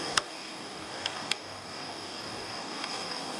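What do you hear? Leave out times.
Night insects chirring as one steady, high, thin tone. Over it come a few sharp clicks.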